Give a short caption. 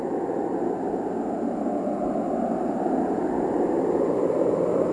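A steady, low rushing noise that slowly grows louder, with a faint low hum under it.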